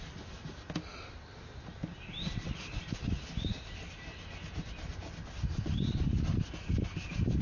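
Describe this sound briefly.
Cloth rag rubbing and buffing over the solid spruce top of a Martin acoustic guitar, working in polishing compound: an irregular scuffing and rubbing with uneven soft low thumps and small clicks.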